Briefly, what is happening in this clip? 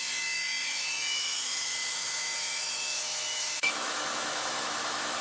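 Wide belt sander running while wood panels feed through on its conveyor: a steady machine hum with hiss and several steady tones.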